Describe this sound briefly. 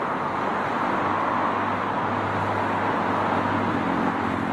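Steady outdoor rushing noise of river water and distant road traffic.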